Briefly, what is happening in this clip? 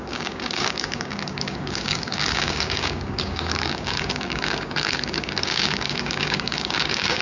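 Clear plastic packaging bag crinkling and crackling as hands open it and pull out a coiled 3.5 mm aux cable.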